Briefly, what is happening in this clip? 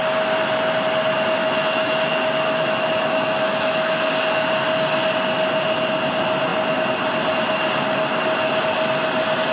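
Embraer 175 airliner's turbofan engines running steadily as it taxis: a constant rushing noise with a steady whine.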